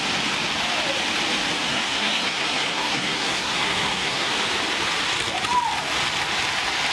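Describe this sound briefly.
Steady rushing hiss of Hornby and Bachmann model trains running round an OO-gauge layout, wheels and motors on the track, with faint voices in the background.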